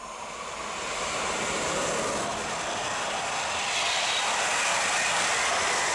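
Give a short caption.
PKP Intercity passenger train passing close by at speed.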